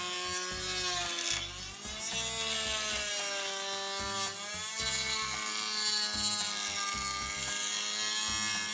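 Router in a router table running with a high whine, its pitch sagging and recovering a few times as the rabbeting bit cuts around the inside of a plywood box frame.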